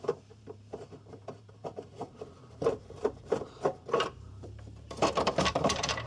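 Screwdriver working the screws of a plastic consumer-unit cover, with scattered clicks and scrapes. A denser stretch of scraping and rattling starts near the end as the plastic front cover is worked loose.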